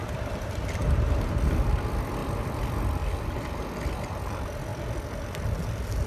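Bicycle riding along a city street, heard through a phone's microphone: uneven low rumble of wind and tyres over a steady faint hum. A single sharp click with a brief squeak comes near the end.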